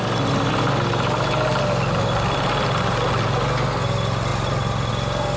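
Engine of a Vermeer S450TX stand-on mini tracked loader running steadily while it moves dirt.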